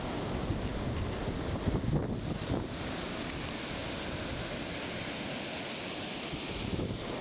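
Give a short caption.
Wind blowing over the microphone together with ocean surf: a steady rushing noise.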